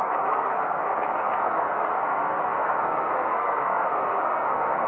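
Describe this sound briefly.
Steady, even hiss of a Boeing 737-800 flight deck in flight.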